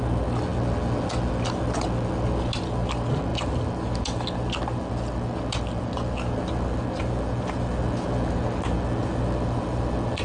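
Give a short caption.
Sharp clicks and cracks of king crab legs being picked apart and eaten.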